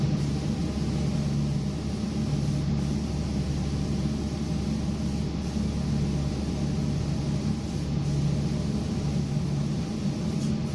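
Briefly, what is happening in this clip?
Automatic lacquer spraying machine running in its booth.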